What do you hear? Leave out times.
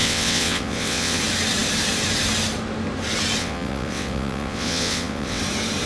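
Small six-wheel-drive robot's electric drive motors running in spurts, a hissing, rubbing sound that cuts out briefly several times as it is steered.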